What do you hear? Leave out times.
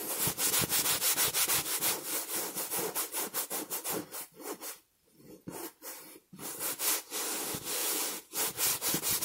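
Fingers scratching and rubbing the surface of a printed fabric pillow in fast, repeated strokes.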